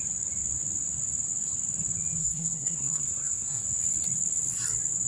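Insects droning in a steady, unbroken high-pitched chorus, with a faint low rumble underneath.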